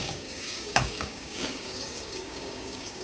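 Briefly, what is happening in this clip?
Jjamppong broth heating in a frying pan toward the boil: a steady hiss that slowly grows louder, with scattered sharp pops and clicks of bubbles bursting.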